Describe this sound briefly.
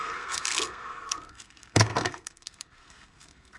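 Small microwave motors being pulled apart by hand with side cutters: metal clicks, scrapes and rattles of the parts.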